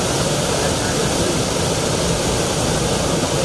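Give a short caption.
Floodwater rushing through a river channel: a steady, even rush with no break or change.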